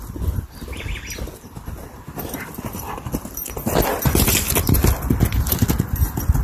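Hoofbeats of a loose horse running on a sandy dirt arena: faint at first, then a quick run of thuds growing louder as it comes close from about four seconds in, the loudest about five seconds in.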